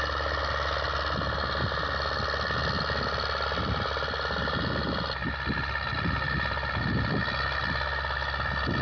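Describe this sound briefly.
Ursus C-360 tractor's four-cylinder diesel engine running steadily under load while pulling a spring-tine cultivator through the soil.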